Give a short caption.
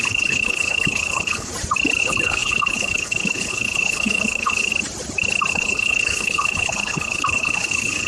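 A chorus of small calling animals.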